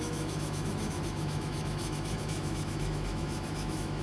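A paper tortillon (blending stump) rubbing graphite shading into a paper tile, a steady scratchy rubbing with no breaks.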